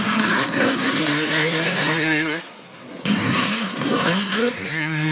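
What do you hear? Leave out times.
Motocross dirt bike engine revving up and easing off as it goes through the corners, its pitch rising and falling again and again, with a few short lulls.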